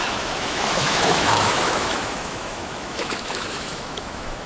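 Shallow ocean surf washing and rushing close to the microphone, swelling about a second in and easing off near the end.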